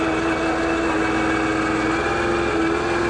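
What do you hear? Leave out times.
Electric winch motor running steadily with a constant hum as it reels in cable, pulling an aluminum boat up a ramp into a pickup bed.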